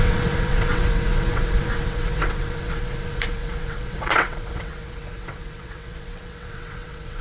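Dry-erase marker and whiteboard handling: a few sharp clicks and taps, the loudest just after the start and another about four and a half seconds in, over a faint steady hum.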